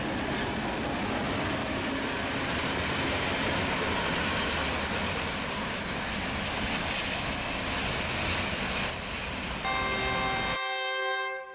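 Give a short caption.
Passenger train running past close by: a loud, steady rumble of wheels on rails.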